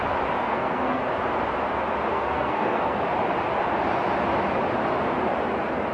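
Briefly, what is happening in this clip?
A steady rushing noise with no clear pitch.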